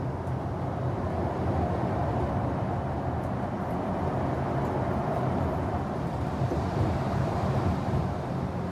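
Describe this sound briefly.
Steady rumble of a vehicle travelling at highway speed, heard from inside the vehicle, swelling and easing a little.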